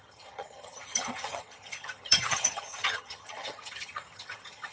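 Close mouth sounds of eating saucy tteokbokki rice cakes: wet chewing, smacking and slurping in many short clicks, loudest just before the middle.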